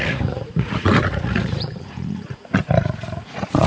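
Lions growling and snarling as they fight over shares of a warthog carcass while feeding, in several rough bursts, the loudest near the end.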